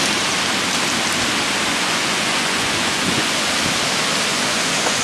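Steady rushing noise of the River Afan in flood, an even wash of water sound with no breaks.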